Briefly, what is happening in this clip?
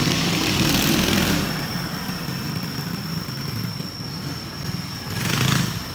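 Small go-kart engine running as the kart is driven about, its level rising and falling as it pulls away and comes back, with a steady thin high whine over it.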